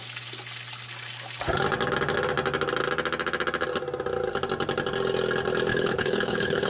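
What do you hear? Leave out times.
Yamaha 9.9 two-stroke outboard, running on flushing muffs out of the water.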